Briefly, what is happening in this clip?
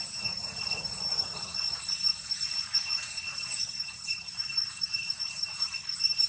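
Steady high-pitched drone in a few tones that pulse slightly, over a low rumble.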